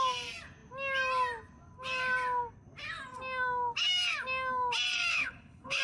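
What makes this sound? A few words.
cat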